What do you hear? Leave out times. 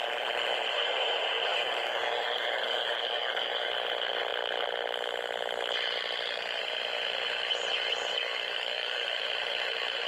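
A portable AM radio picking up a homemade blocking oscillator: harsh static and buzz with whining tones that jump and slide in pitch as the oscillator's potentiometer is turned.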